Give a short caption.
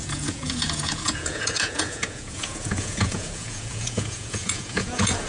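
Light metallic clicks and scrapes of a T-handle 4 mm hex key turning out the carburettor mounting bolts of a two-stroke chainsaw.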